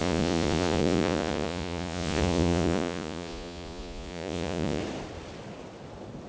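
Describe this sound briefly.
Ocean waves washing, with wind, coming in a few swells and fading out gradually.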